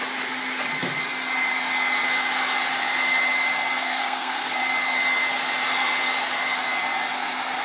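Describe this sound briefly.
Electric heat gun blowing steadily, a fan hum with a high whistle, warming vinyl wrap film so it can be stretched over a curved car wing.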